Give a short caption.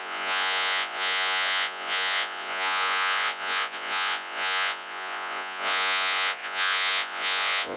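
Drill press running with its twist bit cutting through 5160 leaf-spring steel.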